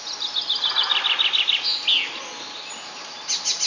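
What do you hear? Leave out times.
Several songbirds singing in short phrases.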